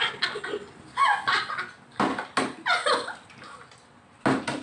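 Plastic water bottle flipped and knocking down onto a glass tabletop: sharp knocks in two quick pairs, about two seconds in and again near the end.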